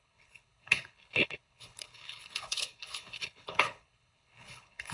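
Hands handling craft supplies on a table: a sharp click about a second in, then light, scattered rustling and tapping.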